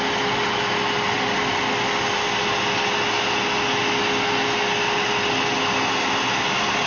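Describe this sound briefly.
CNC router spindle cutting an aluminium composite (e-panel) sheet, with the dust-extraction vacuum running through the spindle's dust shoe: a steady machine noise.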